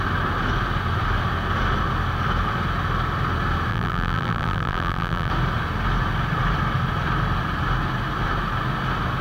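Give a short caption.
Steady low drone of idling engines, motorcycles and the ferry.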